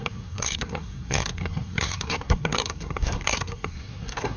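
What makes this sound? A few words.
ratchet wrench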